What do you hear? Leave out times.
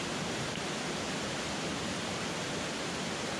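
Steady rushing of a mountain river's rapids, an even wash of water noise.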